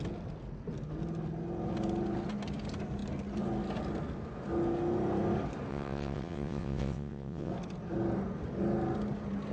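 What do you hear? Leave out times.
C5 Corvette's 5.7-litre V8 heard from inside the cabin during an autocross run, revving up and dropping back again and again as the car accelerates and slows between cones.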